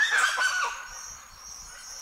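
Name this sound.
bird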